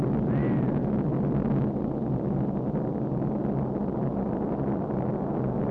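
Loud, steady rumbling noise with a low drone underneath, and a short whistling tone that rises and falls about half a second in.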